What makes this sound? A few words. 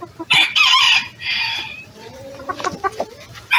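chicken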